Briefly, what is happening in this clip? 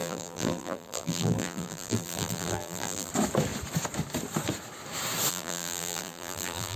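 A cardboard box being unpacked: several sharp snaps and knocks as its plastic packing straps come off.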